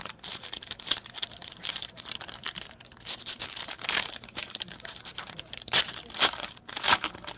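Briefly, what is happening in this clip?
Foil trading-card packs handled and torn open: crinkling and crackling of the foil wrappers.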